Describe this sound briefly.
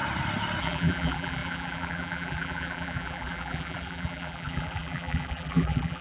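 Engine of a tractor converted into a crop sprayer, running steadily with a hum made of several held tones over a low rumble.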